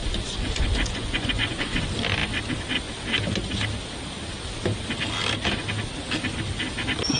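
Rubber strip cut from an old tyre squeaking and scratching in short bursts as it is pulled tight and wound around bamboo poles, with a few light taps. Behind it a steady high insect drone, joined near the end by a second, lower insect tone.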